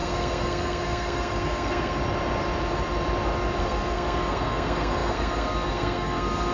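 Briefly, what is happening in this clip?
An approaching diesel-hauled train.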